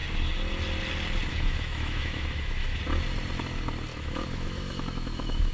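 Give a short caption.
Dirt bike engines running while riding over rough grassy ground.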